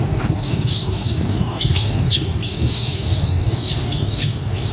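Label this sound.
monkey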